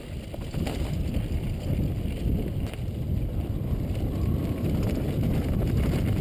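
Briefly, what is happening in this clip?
Downhill mountain bike descending at speed, heard from a helmet-mounted camera: wind rushing over the microphone mixed with the rattle and crunch of tyres and bike over a wooden boardwalk and rough dirt and gravel trail.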